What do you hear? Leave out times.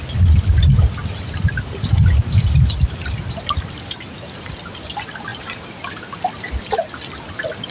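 Water dripping and trickling off a drift gill net as it is hauled aboard a small boat.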